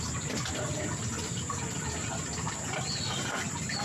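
Low background noise with a faint tick about half a second in, then near the end one sharp knock as the golok's blade is pushed home into its teak wood sheath.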